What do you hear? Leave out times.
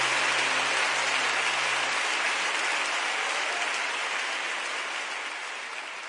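Audience applauding.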